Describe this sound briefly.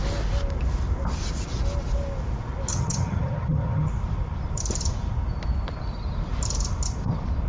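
Outdoor ambience.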